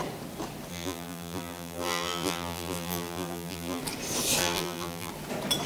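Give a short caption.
Metal chopsticks clicking and clinking against plates and bowls during a meal, with chewing of fried seafood.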